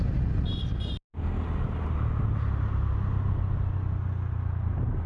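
Motorcycle engine running steadily under way, with road noise. The sound cuts out for a moment about half a second in, then carries on.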